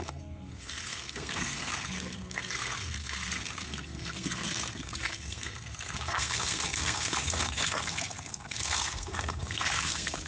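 Water pouring and splashing onto a whole plucked chicken in a woven bamboo tray as a hand rubs it clean. The pouring starts about half a second in and gets splashier in the second half.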